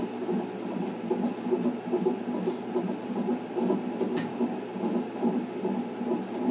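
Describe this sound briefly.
Fetal heartbeat played through a Philips fetal monitor's Doppler speaker: a fast, steady pulse of about 140 beats a minute.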